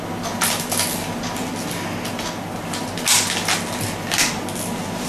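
Faces of a plastic 3x3 Rubik's cube being twisted by hand: a few scattered clicks and clacks, the sharpest a little past halfway.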